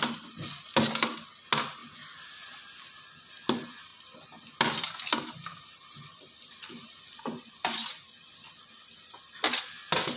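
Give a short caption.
Metal ladle stirring in an aluminium pot and scraping against a metal tray, with many irregular clinks and knocks as pumpkin chunks are pushed off the tray into the simmering broth, over a steady faint hiss.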